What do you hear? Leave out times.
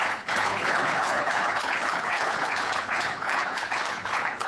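Audience applauding.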